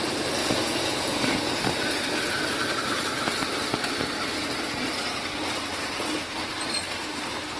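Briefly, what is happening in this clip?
An engine running steadily with a mechanical clatter.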